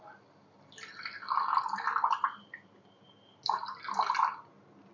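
Milk poured from a metal bowl into a small aluminium pan of brewing tea, in two pours: a longer one starting about a second in and a shorter one just before the four-second mark.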